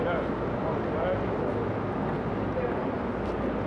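Indistinct voices of several people talking in the background over a steady, low, even hum, in a large hangar bay.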